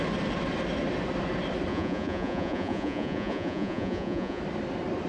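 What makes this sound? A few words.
freight train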